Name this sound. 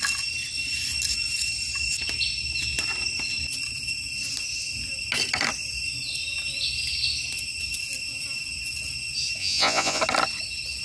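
knife chopping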